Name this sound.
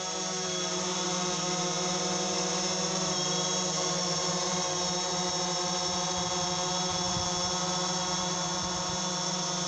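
drone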